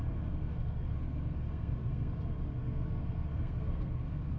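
Massey Ferguson tractor's diesel engine running steadily under load, heard from inside the cab, as it pulls a wheeled harrow across the field: a constant low drone with a faint steady whine above it.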